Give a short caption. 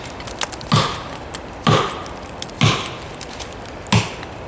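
Hultafors Classic Hunting Axe chopping into a downed silver birch log with light swings that carry no weight.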